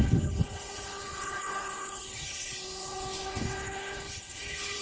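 Brushed, Speed 400-class electric motor and propeller of a radio-controlled Hobbyzone Aerobird in flight, giving a steady high-pitched drone. Near the end the drone climbs sharply in pitch and gets louder.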